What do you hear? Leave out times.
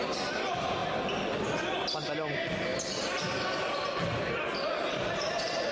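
Live court sound of an indoor basketball game in a reverberant gym hall: a basketball bouncing on the wooden floor and shoes squeaking, over a steady mix of crowd and player voices.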